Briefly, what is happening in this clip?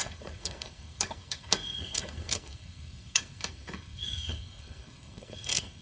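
Hand ratchet clicking in short, irregular strokes while loosening the cylinder head bolts on a Briggs & Stratton lawnmower engine.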